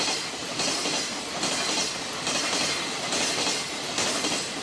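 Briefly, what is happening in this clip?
Freight train running past, its wheels clacking over rail joints in a steady, repeating rhythm.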